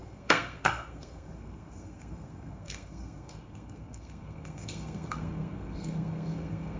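Two sharp knocks about a third of a second apart, then a few faint clicks and cracks: an egg being tapped on the rim of a small ceramic bowl and its shell pulled open.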